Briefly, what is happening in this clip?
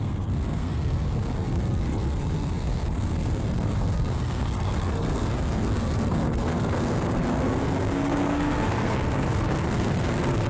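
Kawasaki Ninja ZX-6R's inline-four engine running at track speed, loud and buried under heavy wind noise on a helmet-mounted microphone.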